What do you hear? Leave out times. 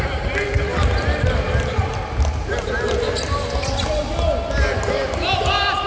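Basketballs bouncing on a hardwood court during a practice drill, a steady stream of thuds, with voices calling out over them.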